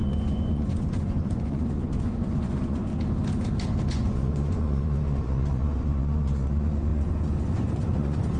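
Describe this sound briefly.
Inside an Alexander Dennis Enviro400 Trident double-decker bus under way: the diesel engine and drivetrain run with a deep, steady drone and road noise.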